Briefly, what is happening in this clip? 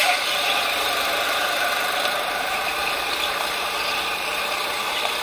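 Racing go-kart running at speed through the corners of an indoor track, its engine drone steady with rattling from the kart.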